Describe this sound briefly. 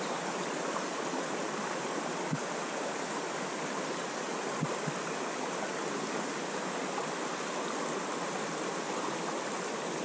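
Mountain trout stream running: a steady, even rush of flowing water. A few single clicks stand out.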